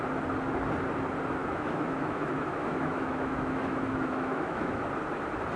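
Steady rushing background noise, with a faint held hum that sounds twice for a second or two and fades.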